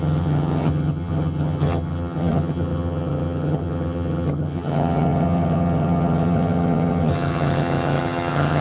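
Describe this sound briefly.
Roots-type supercharged Toyota 1MZ-FE 3.0 L V6 in a mid-engine MR2, driven hard through a five-speed gearbox. The revs climb and fall several times, with sharp dips at the gear changes before the engine pulls again.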